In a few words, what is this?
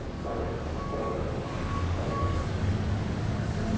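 vehicle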